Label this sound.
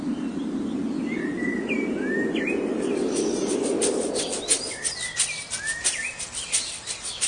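birds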